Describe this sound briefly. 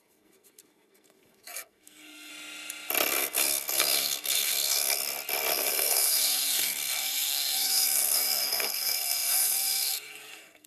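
Scattered clicks and knocks of wood and metal being handled at a wood lathe.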